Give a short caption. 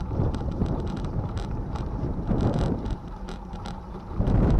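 Wind buffeting the microphone of a handlebar-mounted camera on a moving bicycle, with the tyres crunching over a gravel path and small clicks and rattles throughout. The wind noise dips briefly.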